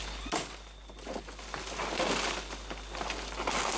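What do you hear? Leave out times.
Palm fronds being cut and pulled by hand.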